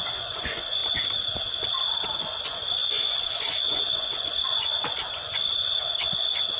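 Insects trilling in one steady high note, likely crickets, with scattered soft clicks and smacks of a person chewing roasted meat.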